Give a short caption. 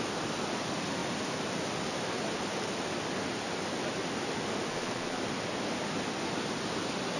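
Waterfall: a steady, even rush of falling water that stays unchanged throughout.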